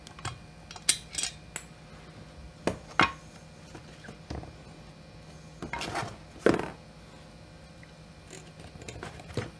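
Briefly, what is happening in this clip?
Scattered light metal clicks, clinks and knocks as a chainsaw cylinder and its mounting bolts are handled and worked into place on the crankcase, at an irregular pace with a few louder knocks.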